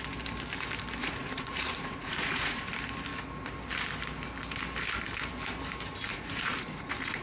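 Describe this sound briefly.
Plastic poly mailer crinkling and rustling as it is handled, cut with scissors and pulled open, in irregular bursts.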